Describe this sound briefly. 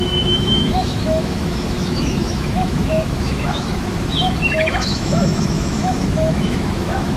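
Outdoor rural ambience.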